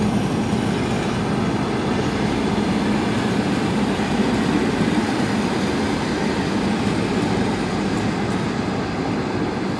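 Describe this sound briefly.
Passenger train coaches rolling past at low speed as the train departs.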